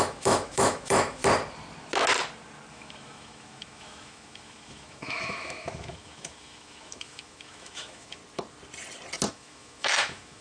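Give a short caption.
Small hammer tapping the steel stake of a clockmaker's staking tool, driving a bent arbor out of a clock wheel.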